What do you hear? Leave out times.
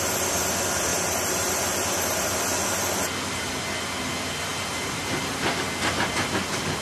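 A loaded cargo pallet rolling over the floor rollers of a C-17 Globemaster III's cargo bay.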